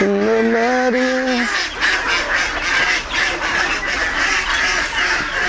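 A crowded poultry flock calling continuously, many birds at once, with one long, loud call lasting about a second and a half right at the start.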